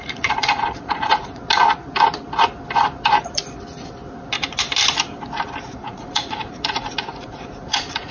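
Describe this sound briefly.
Socket ratchet clicking in quick runs as it drives 10 mm bolts into the transmission case, with scrapes and taps of bolts being started by hand.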